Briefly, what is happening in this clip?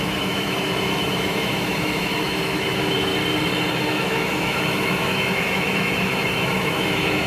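Hockmeyer HM-1-8-99 immersion mill, driven by a 5 HP explosion-proof electric motor, running steadily at speed. It gives an even hum with a hiss above it.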